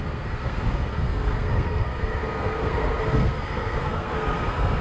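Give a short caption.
Open-top double-decker bus driving along, heard from its open upper deck: a steady low rumble of engine and road, with a whine that slowly rises and falls in pitch as the bus changes speed.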